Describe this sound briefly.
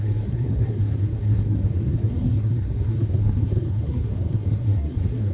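Jet airliner's engines spooling up to take-off thrust, heard from inside the cabin.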